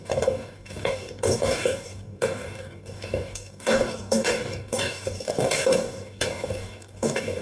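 Steel slotted spoon stirring phool makhana (puffed lotus seeds) dry-roasting in a stainless steel kadhai: the light seeds rattle and the spoon scrapes the pan in repeated strokes, about two a second.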